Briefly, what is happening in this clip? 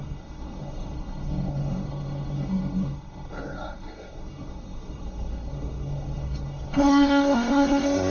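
Steady engine and road drone inside a truck cab.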